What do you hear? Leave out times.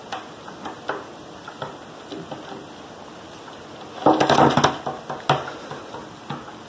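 Fantail pigeon pecking and scuffling at toothpicks on a wooden tabletop: sharp taps and clicks on the wood.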